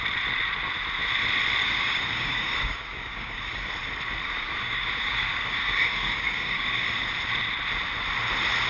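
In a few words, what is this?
wind noise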